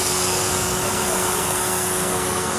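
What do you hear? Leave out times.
Fiorentini ride-on floor scrubber-dryer running.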